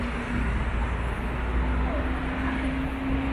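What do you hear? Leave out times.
Steady low rumble of vehicles.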